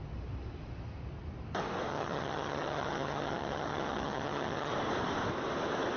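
Muddy floodwater rushing through a street, a loud steady rush of water that starts suddenly about one and a half seconds in. Before it, a quieter low rumble.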